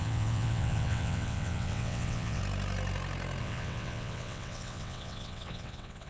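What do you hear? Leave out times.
Mahindra 575 tractor's four-cylinder diesel engine revving hard under heavy load as it drags a loaded sand trailer through deep, soft sand.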